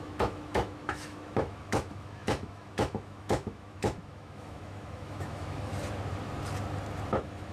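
Meat cleaver chopping roast goose on a wooden chopping block: a run of sharp chops, about two a second, that stops about three and a half seconds in. A steady low hum follows, with one more knock near the end.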